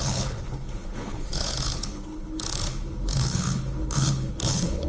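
Elevation turret of a Steiner M7Xi riflescope being turned by hand, giving runs of rapid, crisp detent clicks in several short bursts as the turret is wound back down.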